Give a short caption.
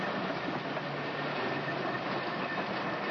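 Loud, steady machine noise with no clear beat or break.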